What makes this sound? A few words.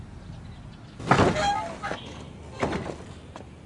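door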